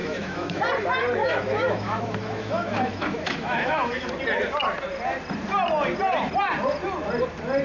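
Several people talking over one another, with a few sharp knocks in between.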